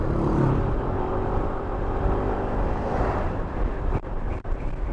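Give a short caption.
Kymco KRV 180 scooter's single-cylinder engine under way.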